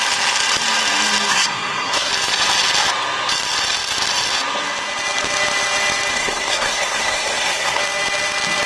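Stick (arc) welding: the electrode's arc crackling and hissing steadily as it burns against steel, with a few brief breaks.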